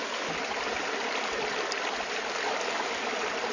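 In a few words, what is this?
stream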